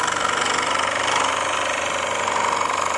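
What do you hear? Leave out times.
Makita scroll saw running, its blade cutting through thin plywood. The sound is steady.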